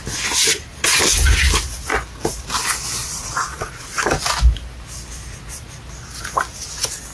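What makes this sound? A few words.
paper sheets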